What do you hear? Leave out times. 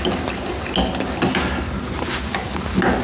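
Grizzly G0602 lathe tailstock being worked by hand: a run of light, irregular metallic clicks and ticks from its handwheel and lever.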